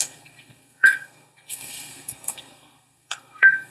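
A handful of short, irregular clicks from a computer mouse, a few of them with a brief ring.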